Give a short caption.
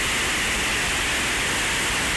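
Waterfall: a loud, steady rush of falling water that holds even and unbroken throughout.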